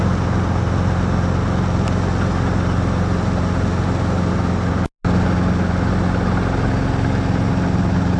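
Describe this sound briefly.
Robinson R22 Beta helicopter's four-cylinder piston engine and rotor system running steadily, heard from inside the cockpit.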